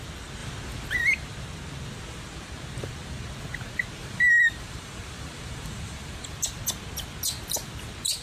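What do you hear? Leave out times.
Newborn macaque infant squeaking: two short squeaks early on.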